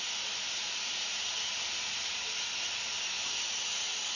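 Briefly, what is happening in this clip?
Wilesco D22 model steam engine: steam hissing steadily from the boiler, with a few faint clicks.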